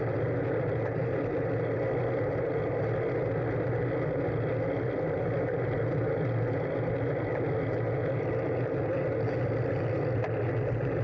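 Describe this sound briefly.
Steady wind and road rumble on a camera mounted on a moving bicycle, with a few faint clicks.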